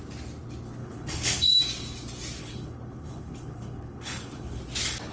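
Instant Vortex Plus air fryer control panel giving one short high beep about one and a half seconds in as its settings are pressed, with a few soft clicks as the temperature dial is turned. A faint low hum sits underneath.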